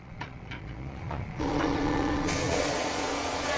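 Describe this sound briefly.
Electric hand planer shaving a wooden board.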